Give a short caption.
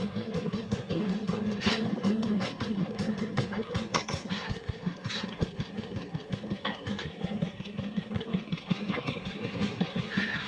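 Stationary engine running steadily with a fast, even chugging, driving the water flow for tubewell drilling.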